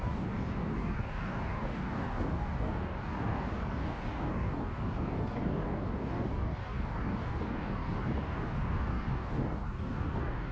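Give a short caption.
Emergency vehicle siren heard over steady wind and road noise from riding.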